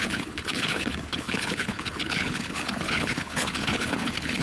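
Snowshoe footsteps crunching on packed snow in a steady walking rhythm, about two steps a second.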